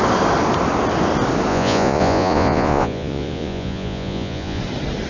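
Surf washing onto a beach, a steady rushing that drops suddenly to a quieter wash about three seconds in.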